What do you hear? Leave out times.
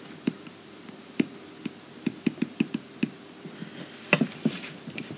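Stylus tip tapping and clicking on a tablet's glass screen while handwriting, a string of light, irregular taps.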